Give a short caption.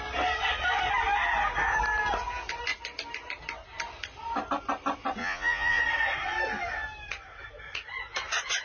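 Gamefowl chickens clucking and calling, with rapid runs of short clucks and a rooster crowing now and then.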